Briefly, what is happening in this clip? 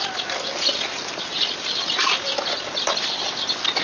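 Scattered metal clicks and knocks from a tool holder being handled and fitted on a lathe's quick-change tool post, with a few sharper clanks, over gloves and clothing rustling.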